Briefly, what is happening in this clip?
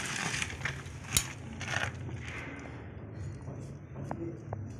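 Scissor-type PP-R pipe cutter closing on a white PP-R plastic water pipe.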